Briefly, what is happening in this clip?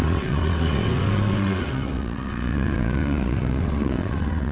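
Yamaha Grizzly ATV's single-cylinder engine driving the quad along a snowy trail, its pitch rising and falling with the throttle.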